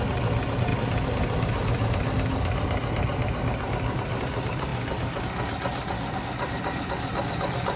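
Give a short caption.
Electric meat grinder running steadily under load, its motor humming as the auger grinds frozen ice cream bars through the plate.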